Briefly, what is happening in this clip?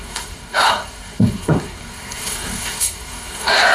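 Handling noise on the recording device as it is reached for and touched: a short rustle, two dull thumps.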